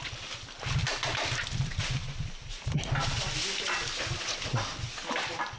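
People stepping and wading through a shallow, muddy stream: irregular sloshes and splashes, with dry leaves and twigs crackling and knocking underfoot.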